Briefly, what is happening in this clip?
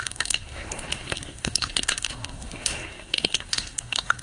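Close-up ASMR 'ear eating' mouth sounds on a 3Dio binaural microphone's ear: a dense run of sharp wet clicks and smacks from lips and tongue, with softer breathy mouth noise around them.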